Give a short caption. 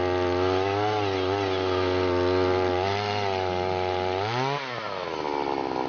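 Gas-powered Eskimo ice auger's small engine revving up to full throttle as the bit drills down through lake ice.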